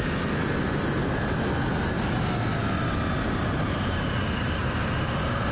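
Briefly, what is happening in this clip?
Sport motorcycle riding on a winding road: a steady rush of wind and road noise on the bike-mounted camera, with an engine whine that slowly rises and falls in pitch as the speed changes.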